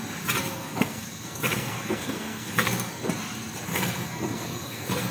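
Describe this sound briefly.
Twisted dog-chew extrusion line running.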